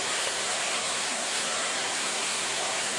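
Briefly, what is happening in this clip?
Heavy surf breaking on a beach, a steady roar of waves.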